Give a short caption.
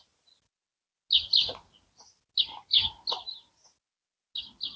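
Small birds chirping in short high runs, mixed with the clicks and smacks of someone eating close to a clip-on microphone.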